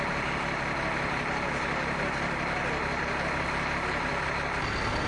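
Steady outdoor background noise with a low engine hum like an idling vehicle. About five seconds in the sound changes abruptly, with a cut to louder street noise.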